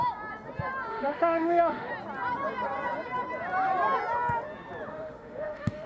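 Many voices shouting and calling over one another across a soccer field during play, high and overlapping, with no single clear speaker.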